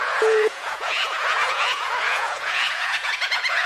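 Telephone busy tone beeping twice in the first second as the call is cut off. Then a dense, overlapping chatter of many short, high chirping sounds follows.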